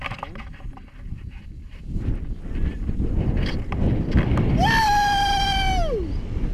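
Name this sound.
wind noise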